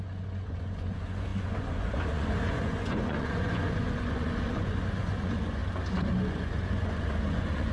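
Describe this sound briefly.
Earthmoving machine's engine running steadily.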